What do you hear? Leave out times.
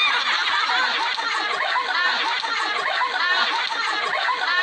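A group of people laughing and chattering together, many voices overlapping.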